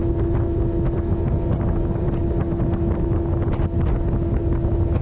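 Metal-hulled fishing boat running at speed: a steady motor note holding one constant pitch under heavy wind buffeting on the microphone, with frequent knocks as the hull hits small waves.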